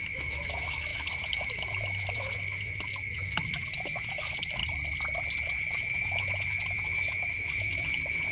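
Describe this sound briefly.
Water splashing and sloshing in a plastic basin as hands stir and scoop small fish with a plastic colander, with water pouring in from a tap. A steady high-pitched tone sounds throughout.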